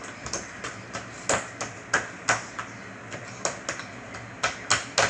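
Slime being squeezed and kneaded by hand on a tabletop, giving irregular sharp clicks and snaps, more frequent and louder in the second half.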